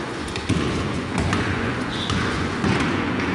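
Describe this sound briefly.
Basketball bouncing on a hardwood gym floor during play.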